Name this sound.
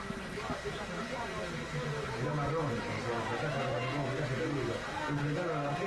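voices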